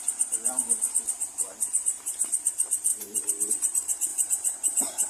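Night insects chirping in a fast, high-pitched pulsing, about eight pulses a second, with faint voices under it.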